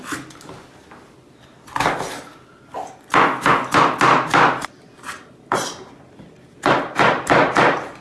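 Kitchen knife chopping peppers on a wooden cutting board, each stroke a sharp knock of the blade on the board. A few light cuts come first; from about three and a half seconds in come quick chops at about three a second, a short pause, then another run of chops near the end.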